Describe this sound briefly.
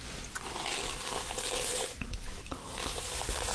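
Crinkling and scratching from small objects being handled and rubbed, swelling and fading unevenly with a few small clicks.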